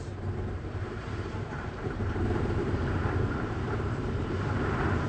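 Strong typhoon wind blowing in gusts and buffeting the microphone, swelling louder from about one and a half seconds in.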